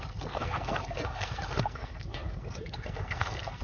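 Canal water splashing and trickling in quick, irregular bursts as someone wades and works a fishing net, over a steady low rumble.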